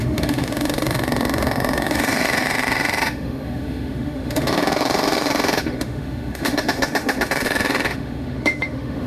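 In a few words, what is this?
hydraulic tool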